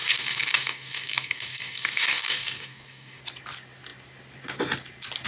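Paper planner stickers being peeled from their backing sheet and handled: quick small crackles and crinkles of paper for about three seconds, a short lull, then a few more crackles near the end.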